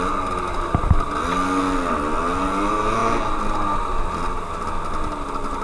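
Simson Schwalbe moped's single-cylinder two-stroke engine running under way, its pitch rising and falling several times with the throttle. There are two low thumps a little over half a second in.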